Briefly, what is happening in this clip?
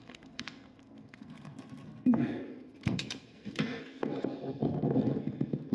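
Utility knife cutting and scraping along the silicone seal round a toilet pan, with clicks and knocks of the blade and hands against the ceramic and tiles.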